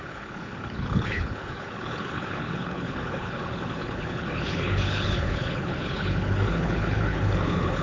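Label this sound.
tractor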